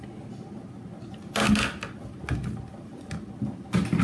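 Speed Stacks plastic sport-stacking cups clacking against each other and on the mat as they are handled, in a few short clatters. The loudest comes about one and a half seconds in, and another near the end.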